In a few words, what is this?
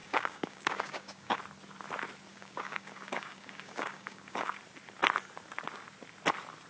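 footsteps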